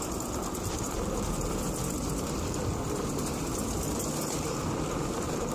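Steady wind buffeting a handlebar-mounted microphone over the rumble of bicycle tyres rolling on a paved path, with one sharp knock just after the start.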